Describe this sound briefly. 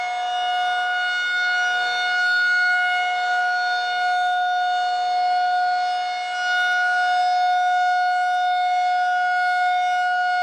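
Federal Signal 2001-SRN rotating electromechanical tornado warning siren sounding a loud steady tone during its monthly test, its loudness swelling and dipping slightly as the horn turns.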